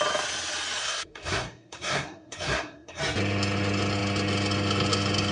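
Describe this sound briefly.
Rasping, scraping noise with three separate strokes.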